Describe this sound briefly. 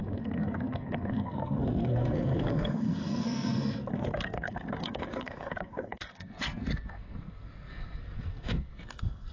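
Underwater gurgling and bubbling heard through an action camera's housing.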